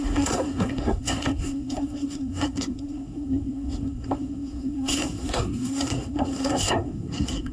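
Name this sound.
handling noise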